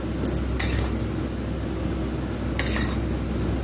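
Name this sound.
spoon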